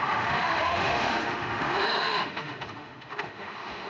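Competition robot's electric drive motors whining as it drives, the pitch rising and falling as it speeds up and slows. The whine drops away after about two and a half seconds, leaving a quieter stretch with faint clicks.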